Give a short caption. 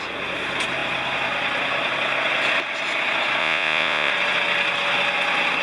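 Diesel engine of a loaded log truck idling steadily, heard up close beside the cab.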